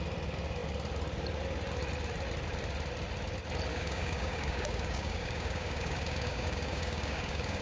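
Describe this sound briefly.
Steady background hum of a running engine or machine, even and unchanging, with no distinct knocks or strikes.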